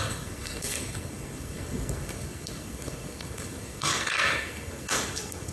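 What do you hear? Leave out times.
Metal dotting tool clicking and scraping against a small hard plastic toy case as slime is dug out of it.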